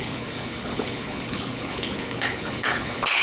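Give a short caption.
Homemade dominoes toppling in a chain, a steady light clatter of small blocks knocking over.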